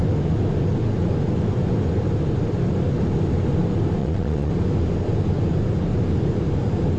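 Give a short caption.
Steady in-flight cockpit noise of a Cessna Citation Mustang light jet: an even, low rush of airflow and its twin turbofan engines, unchanging throughout.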